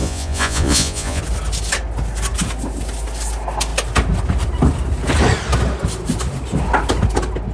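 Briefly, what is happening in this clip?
Scattered knocks and clicks of ABS drain pipe and fittings being handled and fitted overhead, over a steady low rumble.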